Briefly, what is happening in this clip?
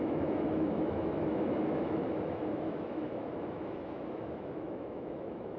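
PCC electric streetcar running along its track.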